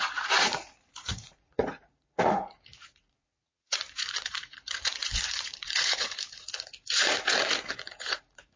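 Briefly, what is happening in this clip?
Cardboard trading-card blaster box being torn open by hand and the plastic-wrapped stack of cards pulled out.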